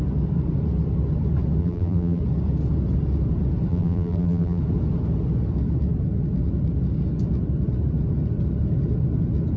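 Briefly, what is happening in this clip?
Steady low vehicle rumble, heard from inside, unchanging throughout.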